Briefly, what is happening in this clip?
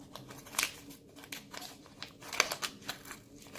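Brown paper wrapping crinkling and tearing as a small oil bottle is unwrapped by hand, with scattered crackles throughout.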